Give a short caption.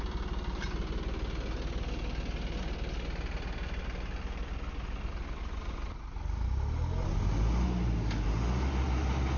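Diesel engines of a Sonalika Tiger 55 4WD and a Massey Ferguson 9500 tractor running hard as the two pull against each other under heavy load.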